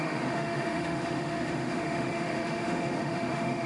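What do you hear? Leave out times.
Cabin noise of an offshore transport helicopter in flight: a loud, steady drone of the engines and rotor, with several steady whining tones over it.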